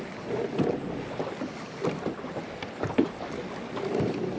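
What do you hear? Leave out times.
Sharp clicks and handling noise from a baitcasting rod and reel.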